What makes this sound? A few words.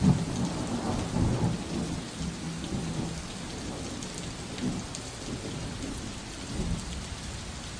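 thunderstorm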